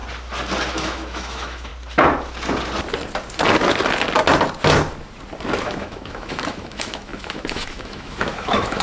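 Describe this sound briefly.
Glassware, dishes and boxes clinking and knocking as they are lifted out of a woven plastic shopping bag and set down on a table, with rustling of the bag. There are several sharp knocks.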